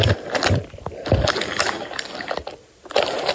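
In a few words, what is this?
toy train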